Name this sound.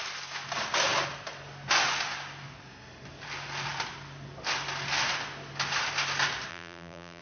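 metal parts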